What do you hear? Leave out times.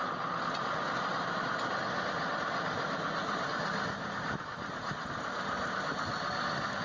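2011 John Deere 7230 tractor's six-cylinder diesel engine running steadily while the tractor is driven around, its level staying fairly even throughout.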